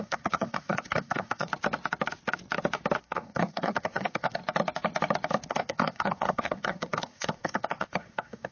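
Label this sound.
cleaver chopping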